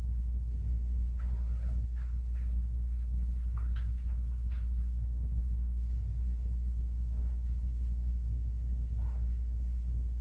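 A cat meowing briefly: a short rising call about one and a half seconds in, then two fainter calls near the end, with a run of light taps and clicks in between. A steady low hum runs underneath and is the loudest sound throughout.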